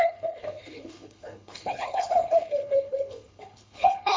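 People laughing and giggling in high-pitched vocal peals: one right at the start, a longer one about two seconds in that slides down in pitch, and another near the end.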